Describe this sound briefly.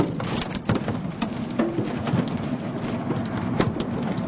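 Herring being shaken out of a gillnet, dropping and flopping onto a bare aluminum skiff deck: a continual run of small slaps and knocks over a low rumble.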